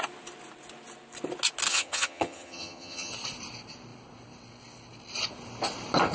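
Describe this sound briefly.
Sanding sponge rubbed back and forth in repeated strokes against a plastic model part, smoothing off moulding flashing.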